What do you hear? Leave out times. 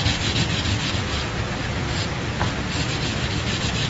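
Blue wax crayon rubbing back and forth on paper in quick, faint scratching strokes, busiest through the first two-thirds and thinning out later.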